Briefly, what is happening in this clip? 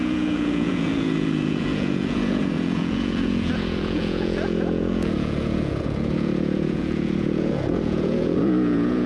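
Yamaha dirt bike engine under way, its pitch rising and falling with the throttle and gear changes.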